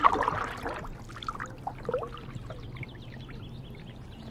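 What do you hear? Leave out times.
Kayak paddle strokes in calm water.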